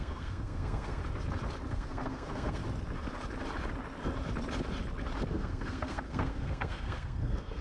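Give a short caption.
Wind buffeting the action camera's microphone while a mountain bike rolls fast down a rough dirt trail, tyres crunching over loose stones. Frequent short clicks and knocks from the bike rattling over the bumps run through the wind.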